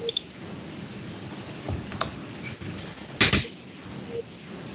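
A few sharp clicks at a computer over faint room hiss, with a louder double click about three and a half seconds in.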